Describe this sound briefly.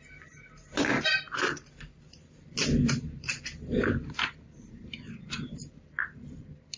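Irregular clicks and knocks of hard plastic parts being handled: a small DC motor pressed into toy-tractor wheel hubs, and the wheels set down on a wooden table.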